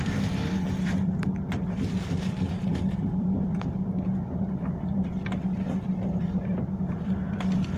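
A tram running along its line, heard from inside the car: a steady low hum over a continuous rumble, with a few short clicks and rattles.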